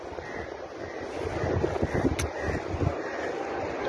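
Wind buffeting the microphone: an uneven, gusty rumble and rush, with one sharp click about two and a half seconds in.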